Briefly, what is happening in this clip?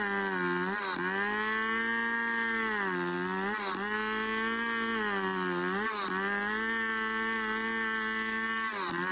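Stihl two-stroke chainsaw ripping lengthwise through a log, freehand milling a board. It runs loud and under load.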